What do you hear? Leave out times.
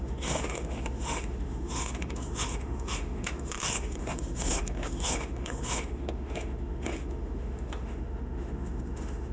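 Caramel popcorn being bitten and chewed, giving crisp, sugary crunches.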